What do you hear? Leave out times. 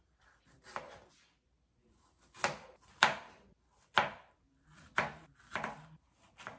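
Chef's knife chopping fresh strawberries on a cutting board.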